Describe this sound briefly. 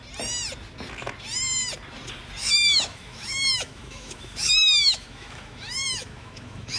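Newborn kittens mewing in high, thin cries.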